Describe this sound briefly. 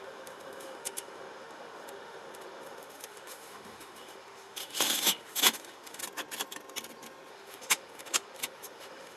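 Steel rule and scriber clinking and scratching against flat steel bars on a steel workbench as lines are marked: scattered light taps and short scrapes, over a faint steady hum.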